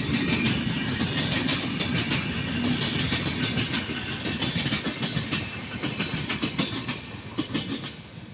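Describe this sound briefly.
Indian Railways LHB passenger coaches passing at speed close by: a dense rumble with rapid clicking as the wheels run over the rail joints.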